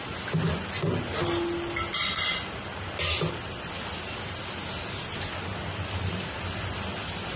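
Crab soup at a rolling boil in a pan, bubbling with a steady hiss. During the first half, several sharp clinks and knocks of cookware stand out above it.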